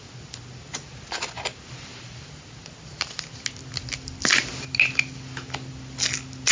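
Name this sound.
slime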